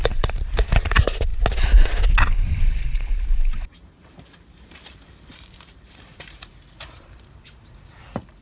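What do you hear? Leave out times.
Water sloshing and splashing with a heavy wind rumble on a camera at the water's surface, with sharp knocks and some voices.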